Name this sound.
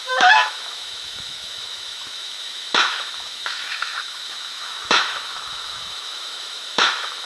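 gunshot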